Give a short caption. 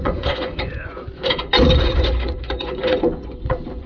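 Heavy steel tie-down chain clinking and clanking against a wooden trailer deck as it is pulled through and hooked.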